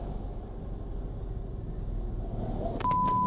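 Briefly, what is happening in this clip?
Scooter engine running as it is ridden along, with road noise.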